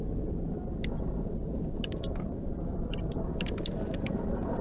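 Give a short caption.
A steady low background rumble, with a few faint clicks and scrapes as a small knife cuts away excess soap from a bar.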